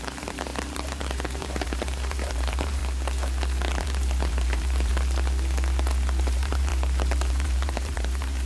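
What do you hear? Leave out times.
Steady rain falling on trees and stone.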